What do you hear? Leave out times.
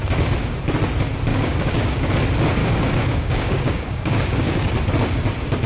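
Fireworks barrage.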